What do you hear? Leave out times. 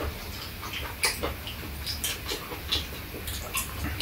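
Metal chopsticks clicking lightly and irregularly against stainless bowls and a metal tray as food is picked up, about ten scattered clicks.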